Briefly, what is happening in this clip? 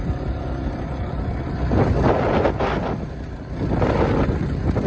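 Motorcycle engine running steadily as it rides along a dirt track, with three louder rushes of noise.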